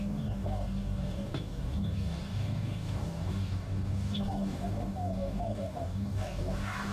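Birds calling, with a run of short, low repeated notes about halfway through and a few high chirps, over a steady low hum.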